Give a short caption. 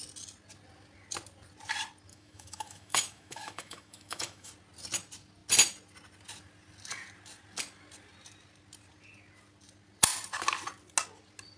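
Steel scissors cutting lengthwise through a plastic silicone sealant cartridge.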